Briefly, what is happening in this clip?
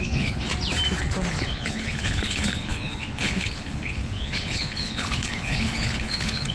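Birds chirping, with many short scattered calls, over a steady low rumble, and a few sharp clicks and rustles in dry leaf litter.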